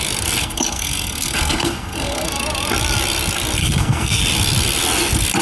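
BMX bike riding on concrete: a steady rumble of tyres rolling, with a few sharp knocks and clacks as the bike lands and strikes the concrete. The loudest knock comes near the end, as the bike hits a concrete ledge.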